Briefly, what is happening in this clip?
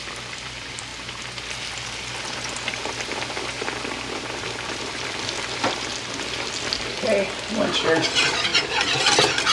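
Flour frying in hot grease in a cast-iron skillet, a steady sizzle that slowly grows louder.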